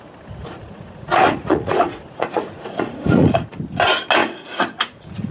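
The lower control panel of a Craftsman EZ-3 riding mower being worked loose and lifted off the frame: after about a second and a half, a run of irregular knocks, scrapes and rattles lasting about four seconds.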